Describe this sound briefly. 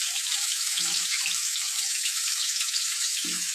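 Gobi pakoras (batter-coated cauliflower florets) deep-frying in hot oil in a kadai.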